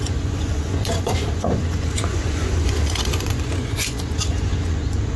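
Blade shaving and scraping a small bamboo spout for tapping date-palm sap: scattered light clicks and scrapes of steel on bamboo, with two sharper knocks between a half and one and a half seconds in.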